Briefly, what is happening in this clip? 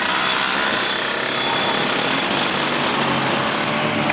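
Engines of several quads (ATVs) running at once, their pitches shifting as the riders work up the sand slope.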